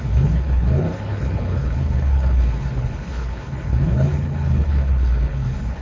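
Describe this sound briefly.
2011 Ford F-150's 5.0L Coyote V8, breathing through a single exhaust with a resonator and a Flowmaster Outlaw muffler, revved in Park.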